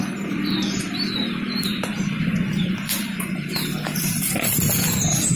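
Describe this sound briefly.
Nursing sow grunting low and steadily while her piglets suckle.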